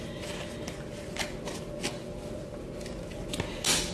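Tarot cards being handled while the next card is drawn: a few faint clicks and rustles, then a sharper card snap just before the end.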